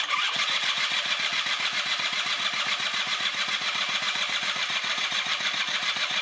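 Small two-stroke scooter engine of a 1996 Rexy 50 being spun over by its starter with the carburettor removed, turning over steadily in a fast, even rhythm; it begins just after the start. The engine turns over freely and pumps through its transfer ports, which the mechanic takes as a sign that the engine itself is in order.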